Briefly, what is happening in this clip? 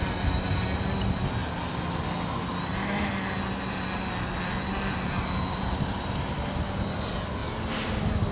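Small quadcopter's electric motors and propellers humming steadily as it hovers and flies low.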